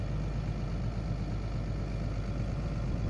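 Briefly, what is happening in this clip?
DAF CF 65.220 truck's 6.7-litre six-cylinder diesel engine idling steadily, heard close at the open front engine flap.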